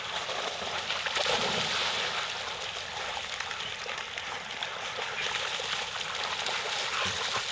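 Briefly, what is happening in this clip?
Water sloshing and splashing steadily as several dogs swim and paddle through a pond.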